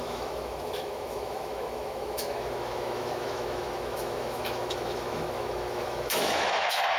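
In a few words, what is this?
rifle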